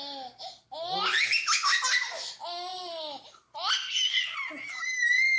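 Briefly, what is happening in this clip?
Baby laughing hysterically while being tickled, in three long bouts of high-pitched belly laughter with short gaps for breath.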